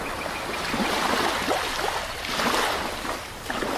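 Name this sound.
waves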